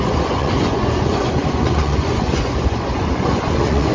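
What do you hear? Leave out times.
Running noise from on board a MEMU electric multiple-unit train: the wheels rumble steadily on the rails.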